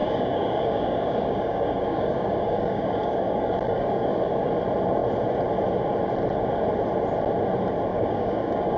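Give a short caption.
Steady road and tyre noise with engine hum, heard from inside a car cabin cruising at highway speed on a concrete bridge deck.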